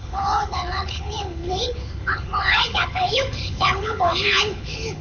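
A child's voice singing out wavering, sliding notes in short phrases, ending in one long held note near the end.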